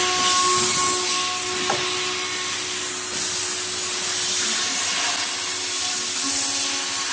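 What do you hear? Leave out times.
Dual-worktable CNC router for acetate eyeglass frames running, its high-speed spindles milling acetate blanks.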